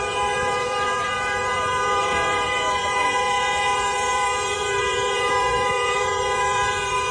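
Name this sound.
car horn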